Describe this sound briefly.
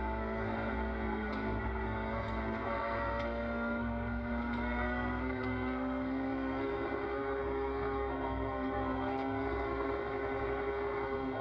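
Race car's engine at high revs heard from inside the cockpit, loud and continuous, its pitch dipping and climbing again several times as the car brakes and accelerates through the corners, over a steady low road rumble.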